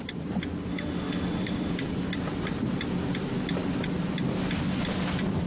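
Turn-signal indicator clicking evenly, about three clicks a second, inside a van cabin over the steady hum of the engine and road as the van turns off the road. A brief hiss comes about four and a half seconds in.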